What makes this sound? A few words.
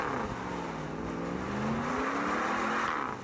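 truck burnout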